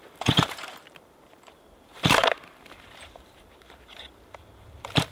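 Stihl MS 260 two-stroke chainsaw being pull-started: three short rasps of the starter cord, about two seconds apart, the middle one the loudest, without the engine catching.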